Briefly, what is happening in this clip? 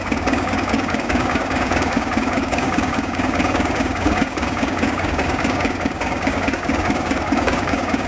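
Vintage Caterpillar crawler tractor's engine idling, with a steady, rapid, even firing beat.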